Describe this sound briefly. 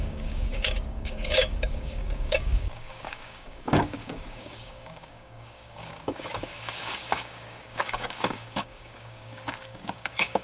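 Scattered clinks, knocks and rattles of camp gear being handled, including an aluminium pot set placed beside a two-burner gas camp stove.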